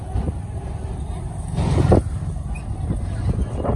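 Busy street noise: motorcycles riding close by over a steady low rumble, with a brief snatch of voices about halfway through.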